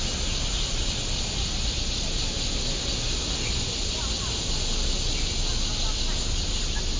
Xinlong Park, Da'an Dist. - Cicadas and Birds
in the Park, Cicadas cry, Bird calls, Traffic Sound
Taipei City, Taiwan, 28 June 2015, 18:35